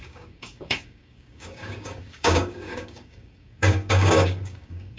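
Handling noise of work at a drop ceiling: a run of short clicks and knocks, with two louder rustling scrapes about halfway and two-thirds of the way through.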